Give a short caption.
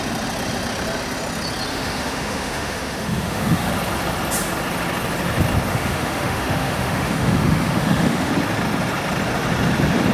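Lorry engines running amid steady traffic noise.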